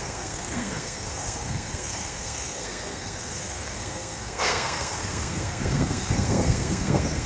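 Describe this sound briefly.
Narrow-gauge steam locomotives venting steam in a steady hiss.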